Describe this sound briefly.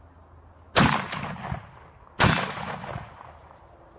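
Shotgun firing eleven shots, each a sharp report with a short ringing tail.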